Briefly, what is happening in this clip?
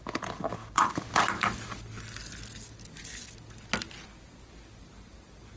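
Hard plastic lids clicking and snapping open and shut, with glitter and sequins rattling as they are shaken out.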